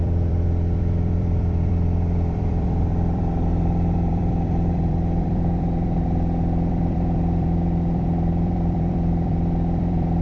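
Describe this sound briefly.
Light aircraft's engine and propeller droning steadily at climb power, heard from inside the cabin. The low hum holds one even pitch throughout.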